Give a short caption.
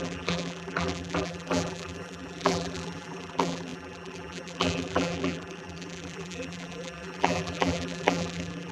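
Meat cleaver chopping through a goat's head and bone on a wooden log chopping block: a string of sharp, irregular chops, some in quick pairs and short runs.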